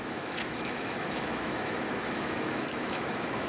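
Steady rushing noise of kitchen ventilation, with a few faint ticks from a knife cutting the breast meat off a skinned goose on a plastic cutting board.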